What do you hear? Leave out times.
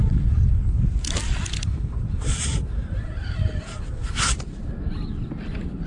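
Wind rumbling on the microphone, with a few knocks and scrapes from rod and reel handling during the fight with a hooked fish.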